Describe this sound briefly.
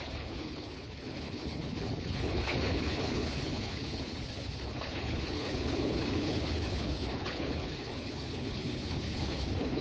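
Freight train of loaded coal wagons rolling past with a steady rushing noise and wheel clatter, as overhead nozzles spray water across the coal to keep the dust down.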